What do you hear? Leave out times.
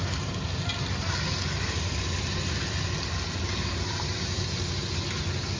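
Steady low drone of commercial kitchen equipment, with light sizzling and a metal spatula scraping as pieces of mutton are stirred and fried in salt and oil in a large copper pot.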